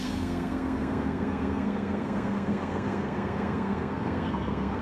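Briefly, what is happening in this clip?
Orion VII CNG transit bus with a Detroit Diesel Series 50G natural-gas engine pulling away from a stop and accelerating. The engine note climbs and steps through gear changes of the ZF automatic.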